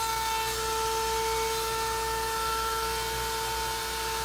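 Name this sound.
router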